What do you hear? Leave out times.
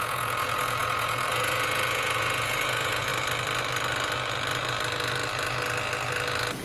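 Secura electric milk frother running, its whisk spinning milk in the steel jug.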